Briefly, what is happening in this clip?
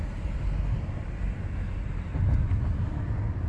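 Steady road noise inside a moving car's cabin at highway speed: a low rumble of tyres and engine.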